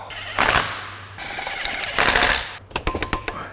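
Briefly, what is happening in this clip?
Workshop tool noise on a car's rear brake.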